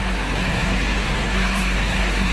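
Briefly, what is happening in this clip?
Intercity bus diesel engine idling steadily under a constant hiss.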